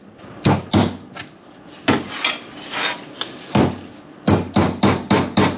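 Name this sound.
hammer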